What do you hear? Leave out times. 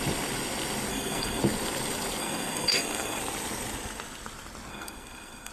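Water at a full boil in a hammered aluminium saucepan over an alcohol stove, a steady bubbling hiss.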